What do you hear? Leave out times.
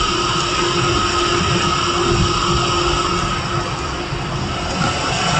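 Steady hum and hiss of a computer running with its fans under load during a 3D render, with a faint steady tone through it.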